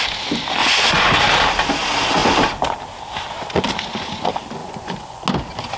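Plastic storage bin being slid out with a scraping drag about half a second in, then a few sharp knocks and clicks as it and its lid are handled.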